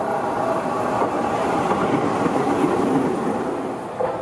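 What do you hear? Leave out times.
Seibu 6000 series electric commuter train passing close by, its wheels clattering over the rail joints.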